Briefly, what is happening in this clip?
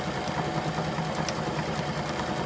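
Husqvarna Viking electric sewing machine running steadily at an even speed, stitching a seam.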